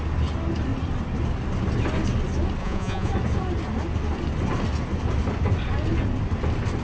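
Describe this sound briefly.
Cabin noise inside a moving city town bus: steady engine and road rumble.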